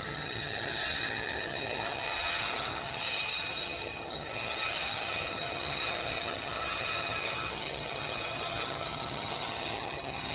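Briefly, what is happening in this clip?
F-35A Lightning II jet engines (Pratt & Whitney F135 turbofans) running at taxi power as the jets roll along the runway. The sound is a steady high whine of several held tones over a rushing rumble, swelling as a jet passes close.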